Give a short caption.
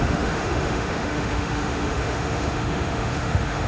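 Cadillac XT4's 2.0-litre turbo engine idling steadily, a low even rumble.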